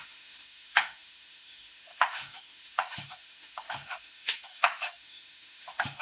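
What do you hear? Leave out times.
Kitchen knife chopping tomatoes on a wooden cutting board.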